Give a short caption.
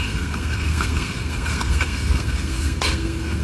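2019 Topps Allen & Ginter baseball cards being handled and flipped through by hand: faint rustling and scattered small clicks of card stock, with a few sharper clicks. A low steady hum runs underneath.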